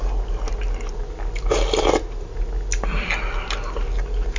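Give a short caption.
Close-up eating sounds: borscht slurped off a spoon, chewing and biting into black bread, with the odd spoon sound against an aluminium bowl.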